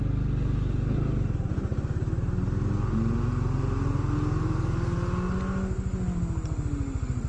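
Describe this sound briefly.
Motorcycle engine running on the road.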